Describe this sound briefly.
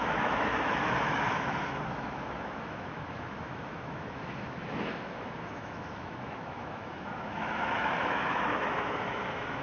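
Railway noise of trains running through a station.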